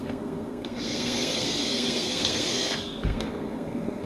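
An e-cigarette being drawn on: a steady hiss of air and vapour through the atomizer that starts about a second in and stops about two seconds later.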